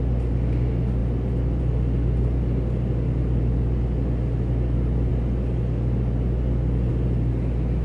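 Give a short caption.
Steady low mechanical hum with an even hiss.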